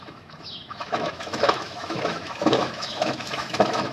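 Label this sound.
dog splashing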